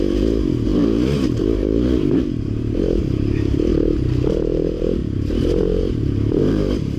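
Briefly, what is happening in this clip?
Yamaha dirt bike engine running loud under constantly changing throttle on a rough trail, revving up and down, with knocks and clatter from the bike bouncing over the ground.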